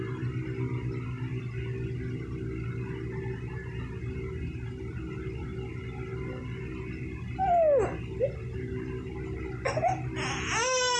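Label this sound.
baby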